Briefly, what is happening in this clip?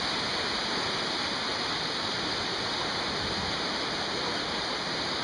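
Whitewater rapids rushing steadily, a dense unbroken wash of water noise.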